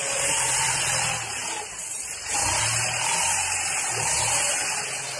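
Farm tractor's diesel engine running under load while its front blade pushes dirt, the engine note rising and falling, with a dip about halfway through.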